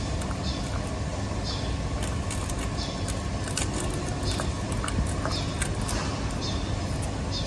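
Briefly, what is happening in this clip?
A dog chewing and crunching meat and bone scraps from a metal bowl.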